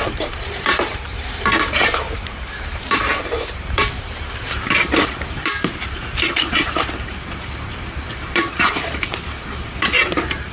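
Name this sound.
ladle stirring pot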